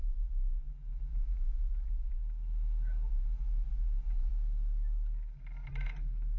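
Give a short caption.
Jeep Wrangler engine running steadily under load as it drives through deep mud, the low drone dipping briefly now and then.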